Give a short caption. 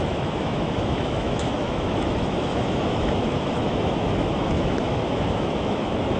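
Ocean surf washing steadily onto a sandy beach.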